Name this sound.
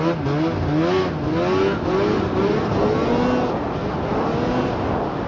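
snowmobile engine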